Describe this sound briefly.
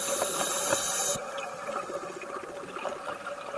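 Scuba diver breathing through a regulator underwater.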